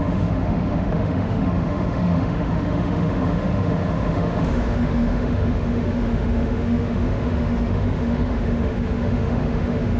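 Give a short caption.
CO2 laser cutter's fan running steadily, drawing air down through the honeycomb cutting table.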